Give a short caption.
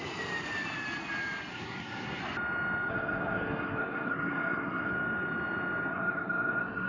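AV-8B Harrier II jets and their Pegasus turbofan engines.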